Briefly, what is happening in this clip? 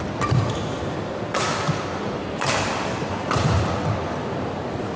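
Badminton rackets striking the shuttlecock during a rally.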